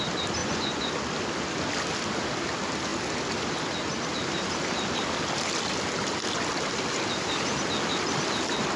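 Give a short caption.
River water flowing steadily past the bank, an even rushing sound.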